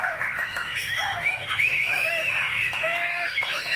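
Many caged songbirds singing at once in a dense, overlapping chorus of chirps and whistled glides, with white-rumped shamas (murai batu) among them. Men's voices shout and call over the birds.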